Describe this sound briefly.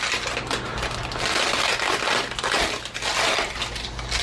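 Thin foam packing wrap crinkling and rustling in irregular bursts as it is pulled open by hand and slit with a utility knife.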